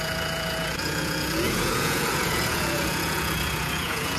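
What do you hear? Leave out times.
JCB 3DX Plus backhoe loader's diesel engine running steadily.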